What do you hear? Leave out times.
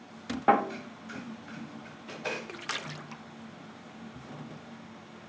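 Liquid splashing and dripping over a steady low machine hum.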